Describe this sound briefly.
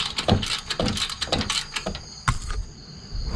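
Ratchet wrench clicking in short irregular runs, with scattered metal clinks, as the exhaust manifold bolts are worked loose.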